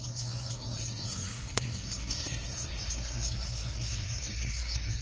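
Outdoor ambience: continuous faint high chirping over a steady low hum, with one sharp click a little under two seconds in.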